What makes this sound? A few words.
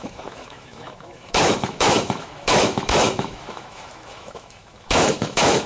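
pistol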